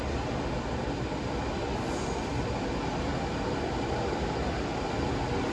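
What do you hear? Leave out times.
New York City subway train running through the station: a steady loud rumble of wheels on rails.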